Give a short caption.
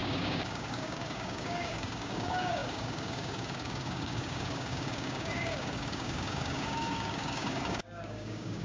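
A container truck's diesel engine running with a steady low hum, under people talking.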